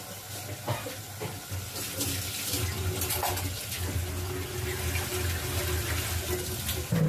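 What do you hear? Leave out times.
Fried onion, tomato and meat masala cooking in a pot on a gas burner, a steady hiss over a low hum.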